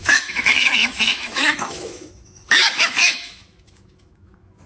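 Pet animal vocalising in two bursts, a longer one and then a shorter one about two and a half seconds in, before it goes quiet.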